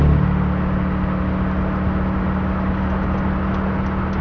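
Audi RS5's 4.2-litre V8 running at steady revs as the car cruises, a constant engine note over tyre and road noise. A louder, deeper engine note at the very start drops to the steady one within the first half second.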